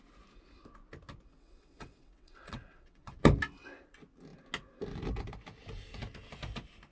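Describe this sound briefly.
Utility knife scoring a vinyl floor plank along a speed square: several scraping strokes of the blade.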